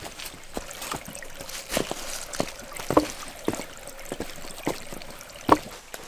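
A shallow stream trickling over stones, with footsteps on dry leaves, rocks and a log as people step across it; two sharper steps stand out, about three and five and a half seconds in.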